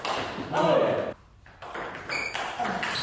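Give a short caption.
Table tennis rallies: the ball clicking in quick alternation off the bats and the table, with short pauses between points.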